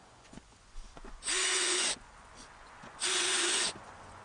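Cordless drill running in two short bursts, a second or so apart, driving screws into a plastic chicken feeder.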